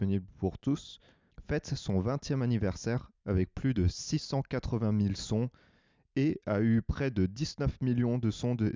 Speech > Solo speech
Using a Tascam FR-AV2 and Shure SM58 Made by a half French half british Male in his late 20s. 2025 May 06
Anniversary, France, Tascam